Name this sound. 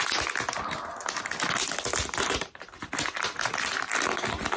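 packaging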